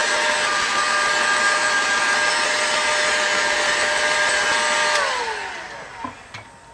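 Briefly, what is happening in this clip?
Electric heat gun blowing steadily with a fan whine.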